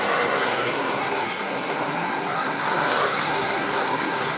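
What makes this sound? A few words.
traffic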